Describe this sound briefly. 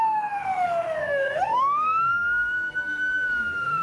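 Emergency vehicle siren wailing.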